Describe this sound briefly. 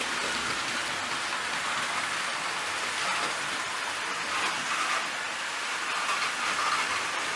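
Several model trains running around a layout at once: a steady rushing rattle of wheels on track and their motors.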